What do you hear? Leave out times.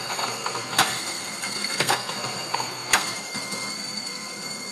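Auger powder filler running a fill cycle: a steady motor whine with the auger turning in the hopper and the agitator blade sweeping the inner wall.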